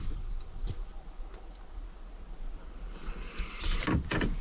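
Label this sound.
knocks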